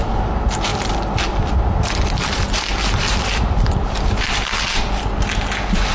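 Serrated bread knife sawing through a paper-wrapped sandwich, the wrapper crinkling in a series of short, irregular strokes.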